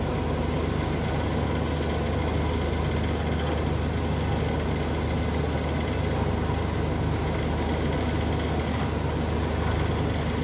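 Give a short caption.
A borewell drilling rig running steadily: a heavy engine drone with a constant rushing hiss as air and water blow out of the newly drilled borehole, which has struck water.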